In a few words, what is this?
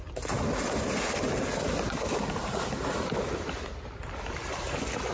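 dog splashing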